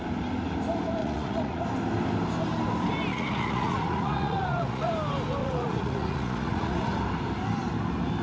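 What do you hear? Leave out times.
A field of short-track stock car engines running together, loud and steady, as the pack races around the oval.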